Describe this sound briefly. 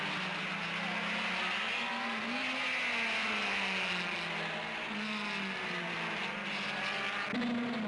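Racing car engines running hard as several cars accelerate and pass, the pitch rising and falling over and over.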